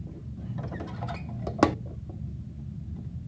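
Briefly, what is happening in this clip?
Bruder plastic toy garbage truck and toy bins being handled: scattered plastic clicks and knocks as a bin is fitted to the truck's rear lifter.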